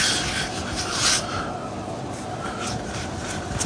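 Hands rubbing and rolling a piece of flatbread dough into a ball on a floured wooden chopping board: soft rubbing and brushing, loudest in the first second and a half, then fainter.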